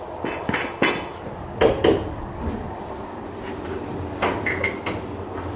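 Scattered light metallic clinks and knocks from a steel starting handle being handled in a Land Rover cab. The sharpest knocks come a little over a second and about one and a half seconds in, with a few more around four to four and a half seconds in.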